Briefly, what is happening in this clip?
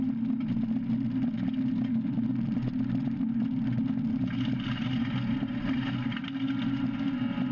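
Citroën SM rally car's Maserati V6 engine running hard at speed, heard from inside the stripped cabin as a loud, steady drone.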